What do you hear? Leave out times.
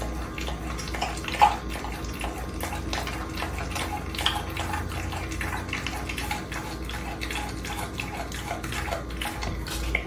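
A dog chewing raw chicken: wet smacking and licking with sharp crunches scattered throughout.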